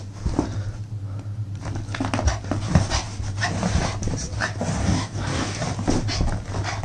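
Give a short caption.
A puppy panting in short, irregular breaths while tugging at a rubber chicken toy in a game of tug of war.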